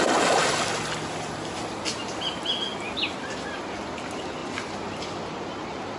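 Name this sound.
fish splashing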